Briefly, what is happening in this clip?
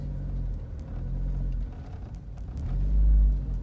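Car engine and road rumble heard from inside the cabin, the engine hum rising and falling in pitch a few times as the car creeps along.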